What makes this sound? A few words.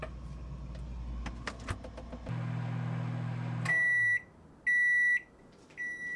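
microwave oven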